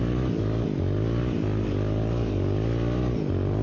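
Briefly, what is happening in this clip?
Quad bike (ATV) engine running under load, its pitch rising and falling with the throttle.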